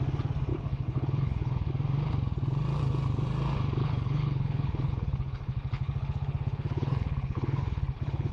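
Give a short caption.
Honda TMX 155's single-cylinder four-stroke engine running through an aftermarket Takasago muffler while the bike is ridden, its exhaust note rising and falling with the throttle.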